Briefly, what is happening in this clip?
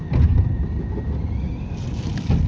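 Interior running sound of a JR West 201 series electric train: a steady low rumble of wheels on rail.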